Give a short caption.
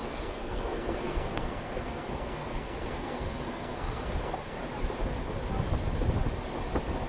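Indian passenger train running at speed, heard from an open coach doorway: a steady rumble and clatter of wheels on rail.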